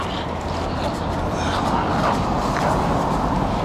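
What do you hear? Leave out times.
Shorty bull tugging and hanging on a spring pole rope toy.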